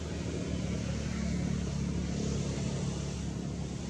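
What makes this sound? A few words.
vehicle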